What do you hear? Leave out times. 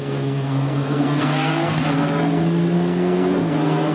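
Race car's 4.0-litre S65 V8 under hard acceleration, in a BMW E87 1 Series GTR. The engine note climbs.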